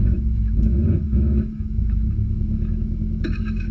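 Mitsubishi Lancer Evolution IV rally car's turbocharged four-cylinder engine idling, heard inside the stripped cabin, with a brief swell about a second in. A few light clicks near the end.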